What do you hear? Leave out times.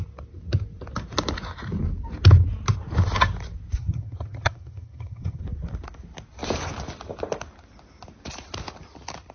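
Irregular handling sounds: clicks, knocks and rustles, with a few heavier thumps. There is no steady motor hum.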